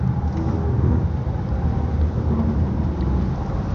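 Steady low background rumble with a faint even hiss above it.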